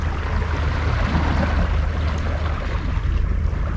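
Steady open-air background: a constant low rumble of wind on the microphone under an even hiss of washing sea water.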